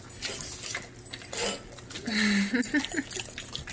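Dogs licking and smacking at canned pumpkin, with wet clicking mouth sounds. About two seconds in comes a short, low vocal sound that bends in pitch.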